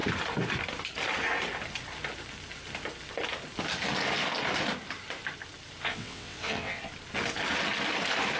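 Silicone spatula scraping and stirring melted mozzarella on a hot electric griddle: short taps and clicks against the metal plate, with two longer scraping strokes about halfway through and near the end, over the sizzle of the cheese.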